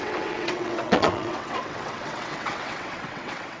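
Inside a city minibus standing at a stop: the engine runs steadily with a low hum, and short clicks and rattles come from the cabin, with one sharp clack about a second in.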